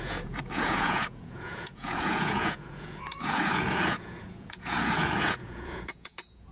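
Round chainsaw file pushed across a saw-chain cutter tooth in four slow, even rasping strokes to sharpen it. Three quick light clicks follow near the end.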